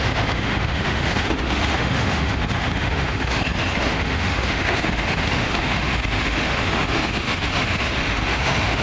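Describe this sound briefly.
Freight train of cement hopper wagons rolling past: a steady rolling rumble and rattle of steel wheels on the rails, with faint clicks scattered through it.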